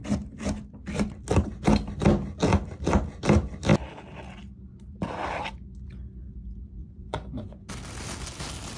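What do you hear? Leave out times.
Kitchen knife cutting red onion and green chilies on a plastic cutting board.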